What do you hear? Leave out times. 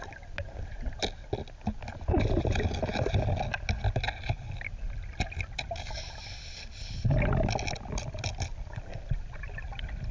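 River water heard underwater.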